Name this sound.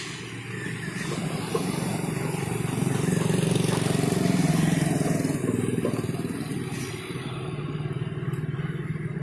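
vehicle engine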